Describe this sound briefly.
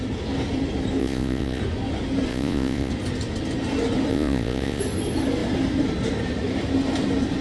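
Train running on the rails: a steady rumble of wheels on track.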